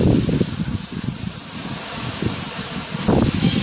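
Strong gusty wind buffeting the microphone: a low, uneven rumble, heavy at first, easing off for a couple of seconds, then gusting up again near the end.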